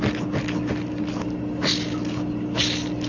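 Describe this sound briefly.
Plush penguin squeeze toy with a blue glitter ball being squeezed by hand over and over: about six brief, soft rustling squeezes at irregular spacing.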